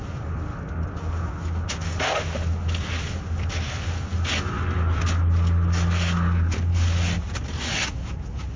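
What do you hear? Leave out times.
Plastic leaf rake scraping damp leaves across a concrete sidewalk in repeated, irregular strokes, with a shovel scraping leaves up off the pavement.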